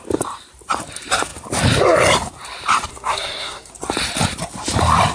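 Two dogs play-chasing through snow: short bursts of dog vocalizing about once a second, loudest about two seconds in, with quick footfalls of running paws.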